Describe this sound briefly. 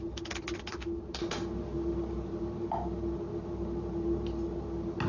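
Hands patting and rubbing skincare product into the face and neck: irregular soft taps and light rubbing of skin, over a steady low hum.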